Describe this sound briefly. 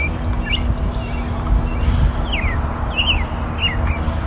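Small birds chirping.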